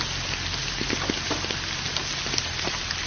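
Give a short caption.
Steady rain: an even hiss with many separate drops striking close by at irregular intervals.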